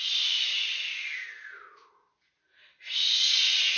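A person making a breathy, hissing whoosh by mouth, twice, each one sliding down in pitch: a spooky imitation of a mysterious noise for a story. The second starts about three seconds in.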